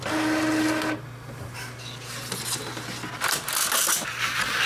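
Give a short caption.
Epson inkjet photo printer at work on a sheet of fine art paper fed from its front manual tray.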